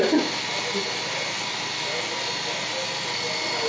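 Corded Oster electric hair clipper running steadily while cutting a man's hair, after a brief laugh at the very start.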